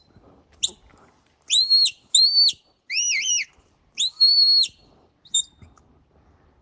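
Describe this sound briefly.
Sheepdog handler's whistle giving commands to a herding dog working sheep: a series of short rising-and-falling whistle notes.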